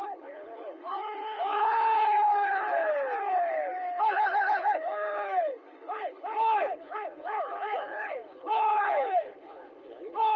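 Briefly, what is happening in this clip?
Several men shouting long, high-pitched, wavering calls, overlapping and coming in repeated bursts: handlers calling their racing pigeons in to the hens held up at the finish of a sprint race.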